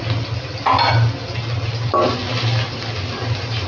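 Sliced onions frying in oil in an aluminium karahi with a steady sizzle, and a wooden spatula knocking against the pan twice as they are stirred, about one and two seconds in.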